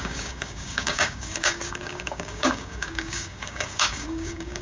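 A handful of short, sharp clicks and knocks as a paper-wrapped ceramic mug is handled and set into a mug heat press.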